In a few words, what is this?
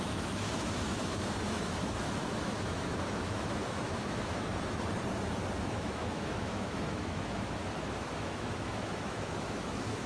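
river rapids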